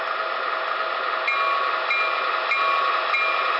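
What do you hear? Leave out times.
Sound-equipped HO-scale ES44AC model locomotive playing recorded diesel engine sound through its small onboard speaker.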